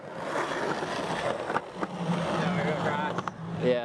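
Skateboard wheels rolling over concrete with a steady rumble, and a few sharp clacks of the board about halfway through and near the end. Voices talk in the background in the second half.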